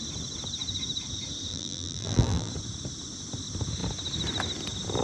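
Insects chirring steadily in a high, pulsing drone, with a soft knock about two and a half seconds in.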